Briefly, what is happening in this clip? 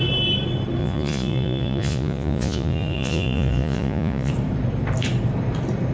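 Fingers mixing rice and curry on a plate, with soft wet squishing and small clicks, and the eater chewing. A steady low hum runs underneath.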